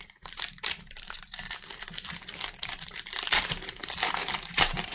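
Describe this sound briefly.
Trading-card pack wrappers from a box of Fleer Hot Prospects football cards being torn open and crinkled by hand.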